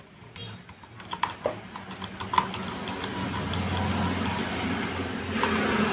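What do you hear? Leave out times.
Rewound electric fan motor: its low hum fades away, a run of small clicks and taps follows as the motor is handled.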